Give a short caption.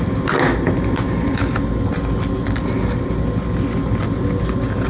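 Small clicks and rustles of paper and satin ribbon being handled and pressed together with glue dots.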